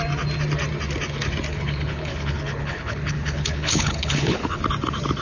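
Minn Kota Ultrex trolling motor humming steadily as it holds the boat on spot-lock. Over it come light clicks and handling noises, a brief rushing sweep that falls in pitch a little past the middle, and a sharp click near the end.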